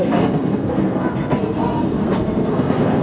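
Passenger railway coach rolling along the track, heard from inside the coach: a steady rumble and clatter of wheels on rail.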